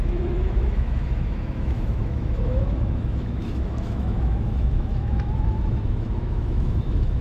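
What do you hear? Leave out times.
Steady low rumble of wind on a helmet-mounted camera microphone while cycling, mixed with passing road traffic.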